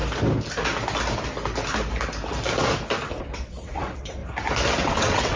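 Crinkling of foil potato-chip bags and crunching of chips being eaten, an irregular run of short crackles and rustles.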